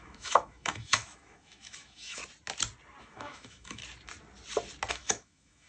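Tarot and oracle cards being handled: faint, irregular flicks and slaps as cards are drawn from the decks and laid down on the stacks, with three quick ones about four and a half seconds in.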